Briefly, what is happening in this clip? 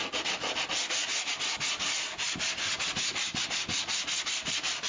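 Medium-grit sanding sponge scrubbed by hand in rapid back-and-forth strokes over the painted Honda ATC200 fender, a steady scratchy rasp as the old red paint is sanded off.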